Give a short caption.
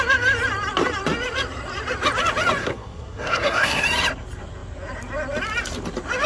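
Electric motor and geared drivetrain of an RC4WD Gelände II 1:10 scale crawler whining under throttle as it climbs a loose dirt and rock slope, the whine rising and falling in pitch, with a few short clicks from the tyres and chassis on rock.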